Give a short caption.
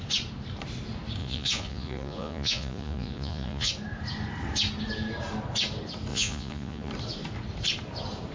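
Sparrows chirping.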